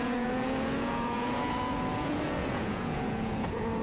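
Suzuki Hayabusa's inline-four engine pulling hard under throttle, its pitch climbing steadily for about two seconds, dipping briefly, then holding steady, over heavy wind rush.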